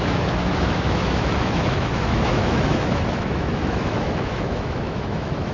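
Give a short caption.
Wind rushing over the microphone of a moving motorcycle.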